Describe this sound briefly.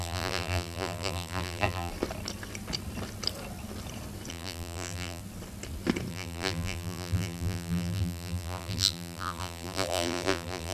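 Close-miked chewing of pan-fried pelmeni, with scattered short crisp clicks and mouth smacks as the browned dumplings are bitten and chewed.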